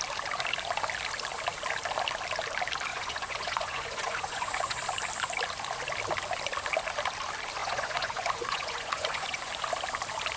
種瓜坑溪, 成功里 - Bird and stream sounds
Small streams, In the middle of a small stream, Bird sounds
Zoom H2n Spatial audio